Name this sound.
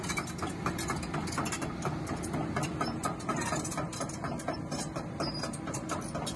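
excavator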